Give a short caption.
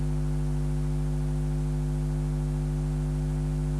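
Steady electrical mains hum: a low buzz with a stack of overtones, unchanging in pitch and level.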